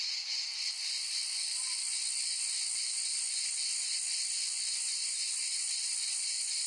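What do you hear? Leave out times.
Cicadas singing in a dense, steady chorus: a high, fast-pulsing buzz.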